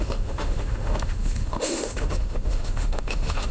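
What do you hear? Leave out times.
Close-miked chewing of skewered fish cake, with many small wet clicks and squishes from the mouth.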